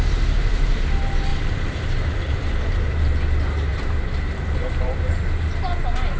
全家便利商店鹿港鹿鼎店, Lukang Township - Outside the store
Outside the store, Road corner, Traffic sound, rain
Binaural recordings, Sony PCM D100+ Soundman OKM II
Lukang Township, 彰22鄉道2號, 19 June 2018